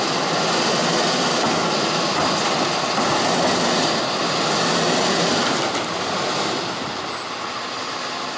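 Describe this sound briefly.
Sterling Acterra garbage truck with a Pak Mor rear-loader body at work: its diesel engine runs under hydraulic load as the cart tipper lifts and dumps a recycling cart and the packer cycles.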